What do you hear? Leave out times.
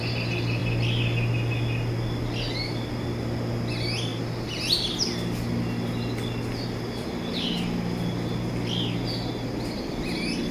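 Several birds singing in the pre-dawn chorus: scattered short chirps and whistles.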